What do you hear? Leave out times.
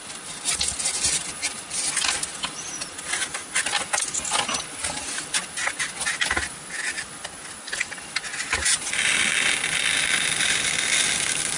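Hands working a foam model-plane fuselage.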